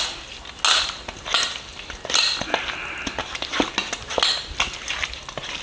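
Fingers rubbing a wet ginger, green chilli and garlic paste into whole small fish on a stainless steel plate: irregular squelches and smears with sharp clicks against the plate, one every half second to second.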